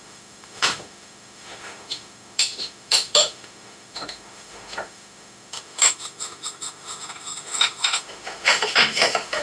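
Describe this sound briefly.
Scattered small metal clicks and clinks of a hex key working the screws of a mini lathe's steel end cover panel, with sharp ticks of metal on metal.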